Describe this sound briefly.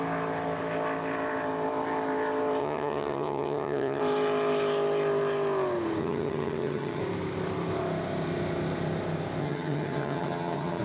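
Inboard racing boat engines running at high speed on the water.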